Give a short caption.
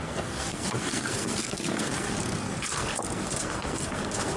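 Bonnet of a 2002 Renault Megane being opened: a click from the release lever, footsteps on gravel.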